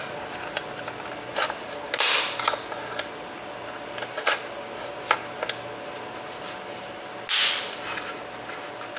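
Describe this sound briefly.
Flat-blade screwdriver prying at the lock-cylinder retaining clip of a removed truck door handle: scattered sharp clicks and snaps.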